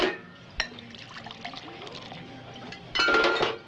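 Glass and metal barware clinking as a Bloody Mary is mixed, then, about three seconds in, a short pour of the drink from a metal shaker tin into a tall glass.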